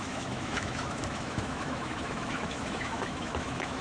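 Steady rushing outdoor noise of an open-air pool deck, with scattered light taps and slaps that come more often near the end.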